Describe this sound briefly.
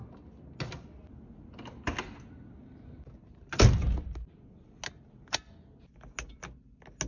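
Clicks and metal latch knocks from the 1968 Mustang fastback's hood pins and fittings.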